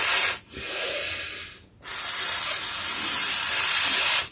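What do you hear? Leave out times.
Breaths blown by mouth into the valve of a clear vinyl beach ball.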